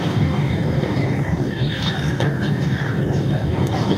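Small waves lapping and washing over a rocky, pebbly shore in a steady low wash with a few small clicks. Birds call faintly over it with thin, wavering whistles.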